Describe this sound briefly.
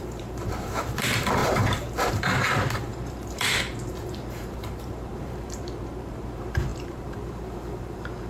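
Knife and fork cutting steak on a dinner plate: scattered clicks and scrapes of metal on the plate.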